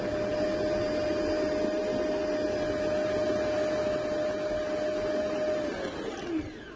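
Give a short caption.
Electric stand mixer motor running while it mixes pancake batter. Its whine steps up in pitch a few times as the speed is raised.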